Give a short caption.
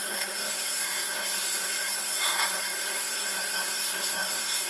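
Wood lathe spinning a cherry bowl blank while a bowl gouge cuts into it, a steady hum with the rough noise of the cut.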